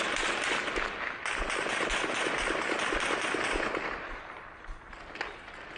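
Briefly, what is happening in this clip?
Gunfire in close combat: scattered sharp shots and short bursts.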